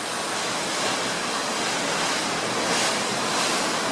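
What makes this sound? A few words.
wind and waves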